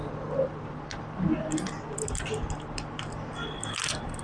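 Scattered light clicks and crackles from fingers working on an opened smartphone as its battery is being worked loose. The sharpest cluster of clicks comes about four seconds in.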